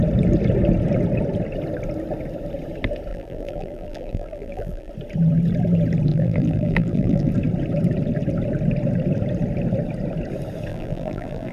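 Underwater water noise and the low rumble of a scuba diver's exhaled bubbles, a steady rush that grows louder about five seconds in. A few sharp clicks are heard.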